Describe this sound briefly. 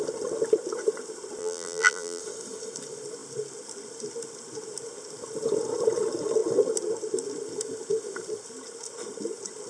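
Scuba diver's regulator breathing heard underwater.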